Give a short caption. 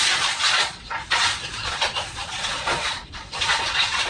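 Soft rustling of artificial pine branches and scraping of floral wire, in a string of short bursts, as wire is wrapped around a branch to fix a large bauble into the tree.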